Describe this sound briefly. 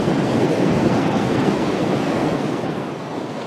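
Ocean waves crashing.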